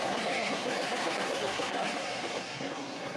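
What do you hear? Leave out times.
Southeastern Class 375 Electrostar electric multiple unit passing at speed on the fast line. The wheels rumble and clatter over the rail joints and pointwork, swelling in as it approaches and fading as it draws away.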